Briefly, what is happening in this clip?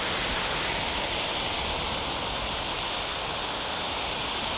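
Heavy rain drumming on a car, heard from inside the cabin, with a crackle of drops hitting the glass.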